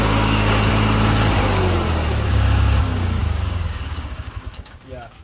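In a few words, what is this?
skid steer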